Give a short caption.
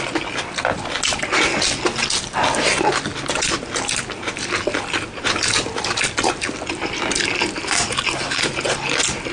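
Close-miked eating sounds: wet chewing and lip smacking, with fingers handling soft boiled beef and vegetables, making a steady stream of irregular moist clicks.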